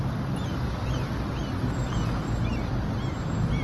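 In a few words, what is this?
bus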